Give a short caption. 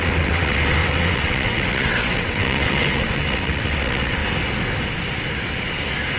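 Wind rushing over the microphone of a riding motor scooter, with the scooter's small engine running steadily underneath.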